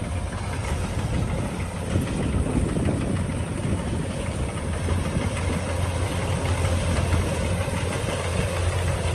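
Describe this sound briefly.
Kubota DC-105X rice combine harvester running steadily as it cuts rice.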